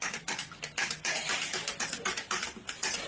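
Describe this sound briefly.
A stirrer clinking rapidly and continuously against the inside of a drinking glass as soap is stirred into water to dissolve it.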